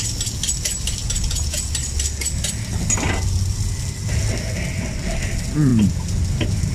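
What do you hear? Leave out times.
Street-stand burger griddle sizzling with a steady frying hiss.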